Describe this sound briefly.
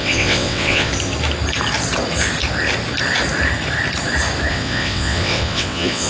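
Close-up eating sounds: chewing and mouth smacks, with scattered sharp clicks as food is torn and handled by hand.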